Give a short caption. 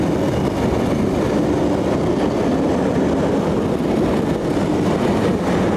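A train of SBB passenger coaches running past at speed: a steady rumble and rattle of steel wheels on the rails.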